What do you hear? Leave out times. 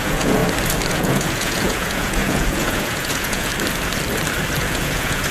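Steady heavy rain.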